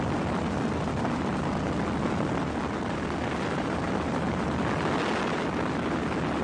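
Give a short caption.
Steady engine and airflow noise heard from inside a low-flying aircraft.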